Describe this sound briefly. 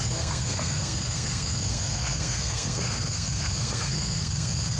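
Steady, high-pitched insect chorus of crickets or cicadas droning without a break, over a low rumble, with a few faint clicks and short chirps.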